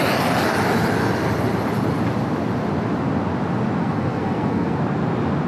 Soundscapes > Urban
Every year there is an event where several thousand people ride their bicycles around the city. This is one of the locations I chose to record, on a downhill coming off of a bridge in downtown so there are various other city sounds as well.
bike, city, crowd, cycle, field-recording, freewheel, riding, urban, voices